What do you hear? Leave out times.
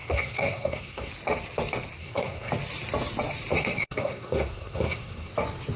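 Chopped onion, green chilli, ginger and garlic sizzling in hot oil in a non-stick wok as a tadka is fried.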